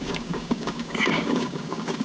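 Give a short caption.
Hand tools and metal parts being handled during work under a car.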